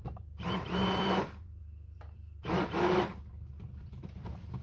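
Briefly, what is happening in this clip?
Handheld stick blender run in short pulses in a small tub of soap batter, mixing in neon green pigment.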